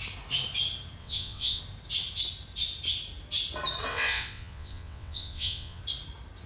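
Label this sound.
bird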